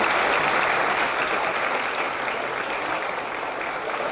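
A large audience applauding, a dense steady clapping that slowly dies down toward the end.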